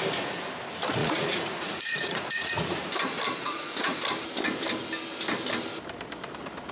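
Production-line machinery clanking and knocking: a run of irregular metallic strikes over running machine noise, with brief high ringing about one and a half to two and a half seconds in. Near the end it gives way to duller, steadier machine noise.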